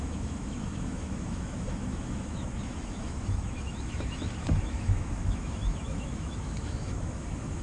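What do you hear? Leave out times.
Steady low rumble of wind buffeting the microphone out on the water.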